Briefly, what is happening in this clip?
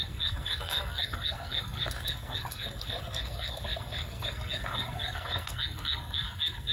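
Frogs calling from flooded rice paddies.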